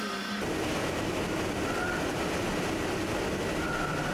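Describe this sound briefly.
Steady rumble and rushing wash of warships under way on a choppy sea, with wind noise.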